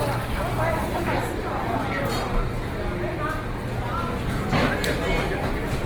Taitung City's Central Market - in the market
Walking through the market inside, Traffic Sound, Dialogue between the vegetable vendors and guests, Binaural recordings, Zoom H4n+ Soundman OKM II ( SoundMap2014016 -3)